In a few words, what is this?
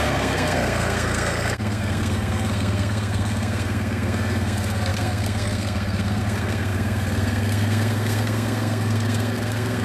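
vehicle engine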